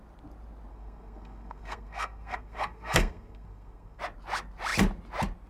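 Cordless drill boring 1/8-inch pilot holes through the storm door's metal hinge rail, run in short quick bursts. It comes as a string of about six zips starting about one and a half seconds in, the loudest near the middle, then four more a second later.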